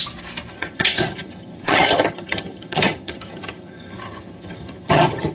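Parts of a flat-screen computer monitor clinking and knocking as it is taken apart by hand. There is a series of separate clicks and knocks, and the loudest is a short clatter about one and a half seconds in.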